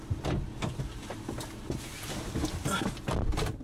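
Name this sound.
car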